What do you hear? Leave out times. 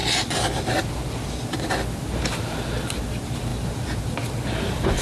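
Pencil drawing on paper.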